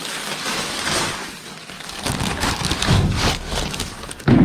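Plastic rubbish bags rustling and crinkling as hands dig through a full dumpster, with one loud thump near the end.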